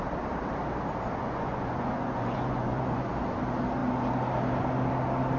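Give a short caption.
A distant engine drone.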